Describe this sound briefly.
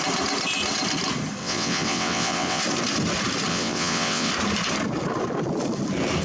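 Diesel engines of heavy quarry equipment running loud and steady under load: a dump truck and hydraulic excavators working limestone, with a deep engine rumble rising and falling.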